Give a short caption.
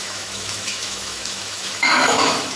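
Oil with onions and spice pastes sizzling in a kadai, a steady faint hiss with scattered small crackles.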